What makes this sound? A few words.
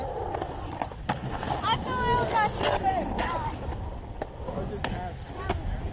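skateboard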